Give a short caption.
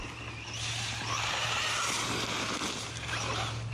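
BEZGAR HM124 brushless RC car on a 3S lipo driving hard over loose dirt: the electric motor whines up and down with bursts of throttle while the tyres scrabble on the ground.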